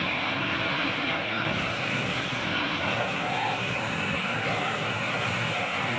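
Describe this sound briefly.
Two three-cylinder diesel tractors, a Mahindra 265 DI and a Sonalika DI 35, running hard under load as they pull against each other on a chain in a tug-of-war; a loud, steady engine drone, with people's voices shouting over it.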